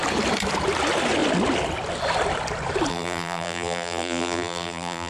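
Creek water flowing and gurgling over a rocky bed, with one sharp click about half a second in.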